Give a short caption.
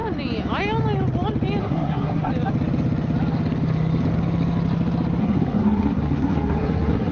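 Four-wheeler (ATV) engine running steadily while being ridden over snow, its pitch shifting a little with the throttle.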